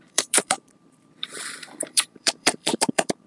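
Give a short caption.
Lips and tongue smacking while tasting a sip of a drink: a string of short wet clicks, about a dozen.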